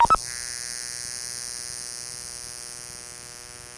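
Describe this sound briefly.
Police dispatch radio audio between transmissions.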